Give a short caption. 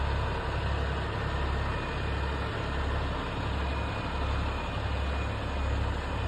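Heavy-duty diesel tow truck engine idling with a deep, steady rumble.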